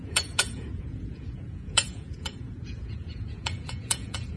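Sharp, irregular clicks or ticks, more than a dozen, some in quick pairs and bunched near the end, over a steady low rumble.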